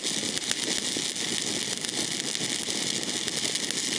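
Stick welding arc from a 7018 electrode burning on quarter-inch steel: a steady crackling hiss, full of small sharp pops.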